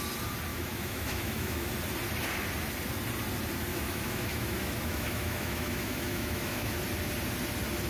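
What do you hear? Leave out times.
An automatic powder coating line running: a steady, loud, low drone of plant machinery, mostly deep rushing noise with little change.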